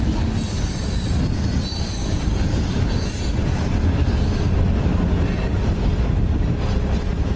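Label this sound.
freight train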